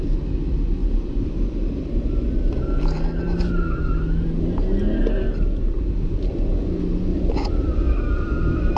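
BMW car engine heard from inside the cabin, its pitch rising and falling as the car is driven hard through tight corners, with the tyres squealing at times.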